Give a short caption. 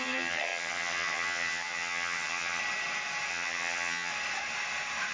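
Hand-held hair dryer blowing steadily with a steady high whine.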